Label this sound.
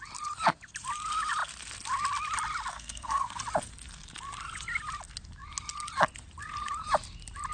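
duck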